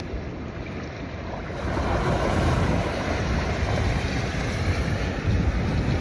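Rushing noise of wind buffeting the microphone together with the wash of the sea on the shore, growing louder about one and a half seconds in.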